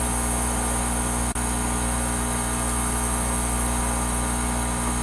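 Steady electrical mains hum with a layer of hiss, and one brief click about one and a half seconds in.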